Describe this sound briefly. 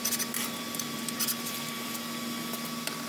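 Handling noises of a pegboard sheet and tools being moved against a door.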